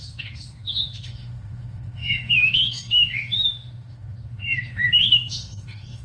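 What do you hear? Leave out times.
Cape robin-chat singing.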